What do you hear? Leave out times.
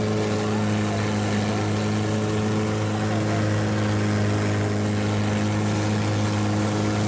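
Longtail boat's engine running steadily at cruising speed, an even drone with a strong low hum that holds its pitch, over a hiss of wind and water rushing past.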